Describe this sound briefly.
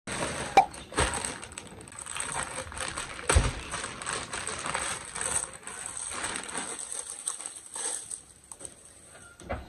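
Plastic packaging crinkling and rustling as it is handled and unwrapped by hand, with many small crackles and clicks.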